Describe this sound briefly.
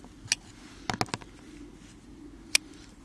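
A few sharp clicks and light knocks of a wooden-handled Laguiole folding knife being handled on a table.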